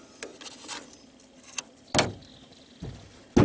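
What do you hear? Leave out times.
Scattered clicks, clinks and knocks of a small socket ratchet and loose metal parts being handled while the air cleaner housing comes off a generator's carburetor.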